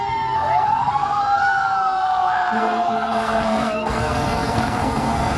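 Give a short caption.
Fire truck sirens as the apparatus pull away. One siren winds slowly down in pitch the whole time.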